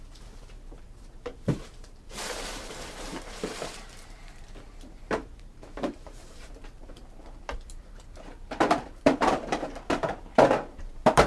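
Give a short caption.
Scattered small clicks and taps of things being handled.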